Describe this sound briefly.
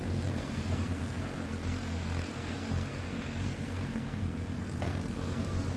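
A pack of quarter midget race cars with small single-cylinder Honda engines running laps together, their engines blending into one steady sound.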